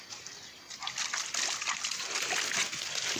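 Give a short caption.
Border collie puppies at a muddy rain puddle.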